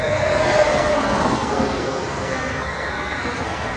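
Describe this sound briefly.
Road traffic passing close by at speed.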